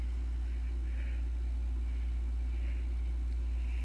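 A steady low rumble, with soft hissing patches recurring about once a second.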